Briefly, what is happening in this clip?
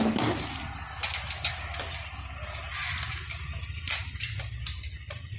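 Scattered sharp clicks and taps of a screwdriver working the terminal screws of a small plastic timer module as wires are fitted, about ten in all at irregular spacing over a faint low hum.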